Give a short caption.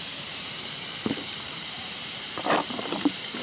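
Knife slicing an onion held in the hand, a few short irregular cuts and clicks, over a steady high hiss.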